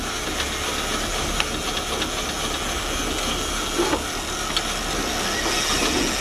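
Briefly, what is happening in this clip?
Boat engine running at low speed in gear, a steady low hum under a constant rushing noise of wind and water, with a few light clicks.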